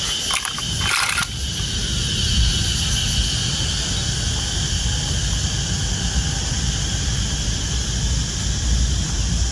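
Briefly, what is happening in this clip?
Outdoor background noise with a steady low rumble and a faint high hum.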